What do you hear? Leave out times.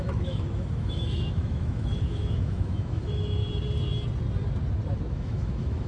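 Street traffic noise with a steady low rumble, and vehicle horns honking.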